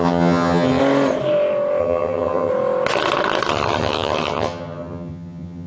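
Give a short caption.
Livestream Super Chat alert sound.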